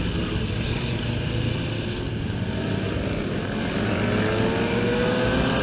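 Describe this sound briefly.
A pack of sport motorcycles running together, several engines revving up and down through the gears at once, their pitches gliding and overlapping over a steady low rush.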